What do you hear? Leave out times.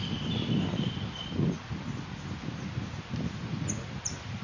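Wind buffeting the microphone in uneven gusts.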